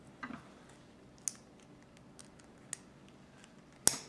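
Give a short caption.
Small plastic Lego pieces being handled and pressed together: scattered light clicks and taps.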